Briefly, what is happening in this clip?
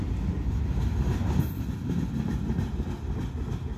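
Freight train of covered hopper cars rolling past close by: a steady rumble of wheels on rail with clickety-clack over the joints and a few sharp clanks.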